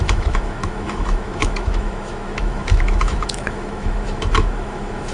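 Computer keyboard keys clicking: scattered, irregular keystrokes while a line of code is deleted and edited.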